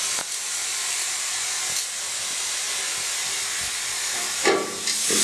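Beef sizzling in a hot metal pot: a steady hiss. From about four seconds in, a wooden spatula stirs and scrapes the meat against the pot.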